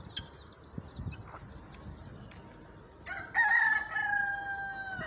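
A rooster crowing once, about three seconds in: one long call of about two seconds.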